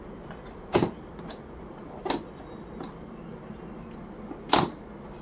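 Box of a small portable tyre inflator being opened and its packaging handled: short cardboard-and-plastic rustles and clicks, three of them louder than the rest.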